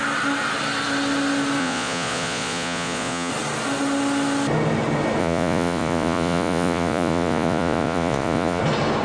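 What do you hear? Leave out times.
Matsuura 5-axis CNC machining centre milling a metal manifold: a steady spindle and cutting whine over a hiss.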